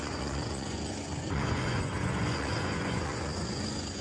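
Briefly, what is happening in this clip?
Pickup truck's engine revving hard under load, with its tyres spinning in snow, as it strains to tow a stuck concrete mixer truck on a strap.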